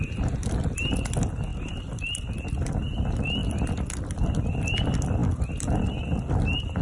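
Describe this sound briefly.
Wood fire burning in a steel fire pit, with frequent sharp crackles and pops.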